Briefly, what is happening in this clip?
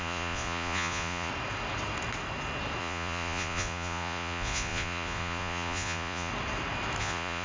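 Crisp fresh green vegetable stems snapped by hand into short pieces: a dozen or so sharp little snaps at irregular intervals.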